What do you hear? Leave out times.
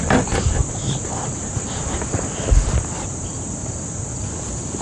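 Steady high-pitched drone of an insect chorus.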